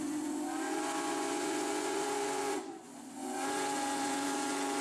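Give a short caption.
Steam whistle on a 1911 Case 110 steam traction engine, sounding a chord of several tones together in two long blasts.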